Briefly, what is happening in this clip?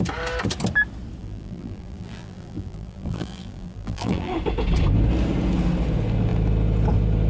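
Subaru Impreza's 2.0-litre flat-four (boxer) engine heard from inside the cabin: a few clicks.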